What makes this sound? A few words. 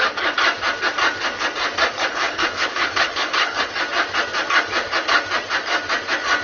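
diesel engine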